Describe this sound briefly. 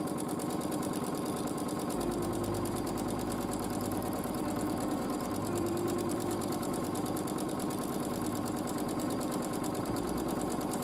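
Domestic sewing machine running steadily at speed during free-motion quilting, the needle stitching in a fast, even rhythm.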